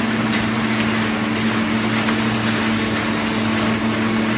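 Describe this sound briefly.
Horizontal hydraulic baler running: the steady hum of its hydraulic power unit over the dense noise of scrap being pressed in the bale chamber.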